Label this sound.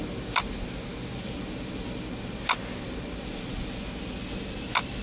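computer mouse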